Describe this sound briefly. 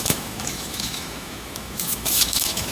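Stiff chrome trading cards being flipped and slid against each other by hand: faint, scattered clicks and snaps, a few of them in quick succession.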